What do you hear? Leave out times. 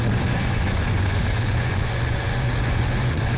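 Motors and propellers of a small Altitude 2.0 quadcopter drone whining steadily, recorded up close by its own onboard camera, over a constant low hum.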